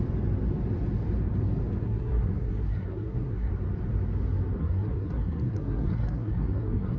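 Steady low rumble of road and tyre noise inside a Toyota Aqua hybrid's cabin at motorway speed on a rain-soaked road, with rain hitting the windscreen.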